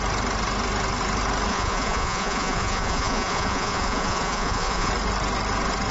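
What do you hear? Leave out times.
Film projector running with a steady, even mechanical noise.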